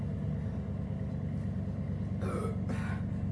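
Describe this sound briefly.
A steady low hum throughout.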